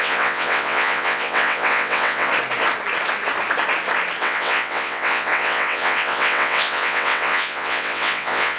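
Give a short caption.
Audience applauding: a steady, dense clapping.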